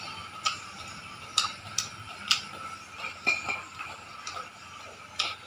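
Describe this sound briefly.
Eating by hand from a ceramic plate: irregular sharp clicks and smacks of chewing and of fingers working rice against the plate, over a faint steady high hum.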